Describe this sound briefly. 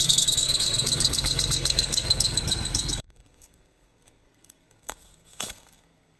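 Daihatsu Charade G100's three-cylinder engine running with a loud, steady high-pitched squeal over it that wavers slightly in pitch.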